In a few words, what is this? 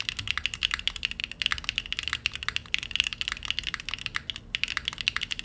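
mechanical keyboard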